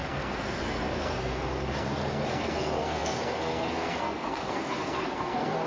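Hong Kong double-decker electric tram running along street track, its steel wheels rumbling on the rails, with a few sharp clacks about three and five seconds in and a faint wheel squeal near the end.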